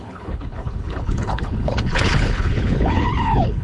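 Wind buffeting the microphone over the low rumble of an open boat at sea, with a short rising-then-falling vocal call about three seconds in.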